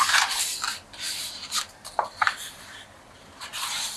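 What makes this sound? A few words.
paper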